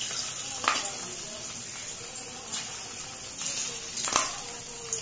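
Spoonfuls of soya-nugget and pasta batter deep-frying in hot oil in a steel kadai, with a steady sizzle. A few sharp clinks of the spoon against the pan come as more batter is dropped in.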